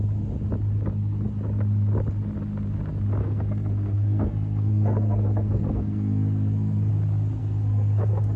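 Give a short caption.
Ferrari SF90 Stradale's twin-turbo V8 running at steady low revs as the car creeps past at walking pace, a constant deep hum.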